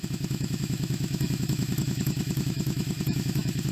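Honda VTZ250's liquid-cooled 250 cc V-twin idling steadily, with an even low pulsing exhaust beat.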